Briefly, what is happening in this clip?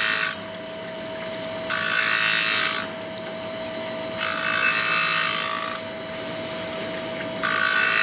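Arterki MF127B automatic saw blade grinding machine grinding a circular saw blade's teeth one at a time.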